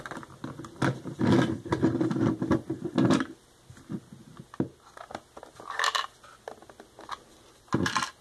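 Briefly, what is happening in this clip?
Plastic Lego bricks being handled: a run of small clicks, taps and scrapes as a Technic pin is pushed into a Lego box and the box is turned over.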